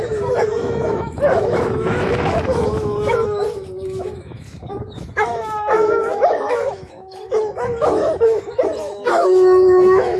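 A pack of Petit Bleu de Gascogne scent hounds baying, several voices overlapping in long drawn-out howling notes, with one long held note near the end. This is hounds giving tongue while working a scent on a boar hunt.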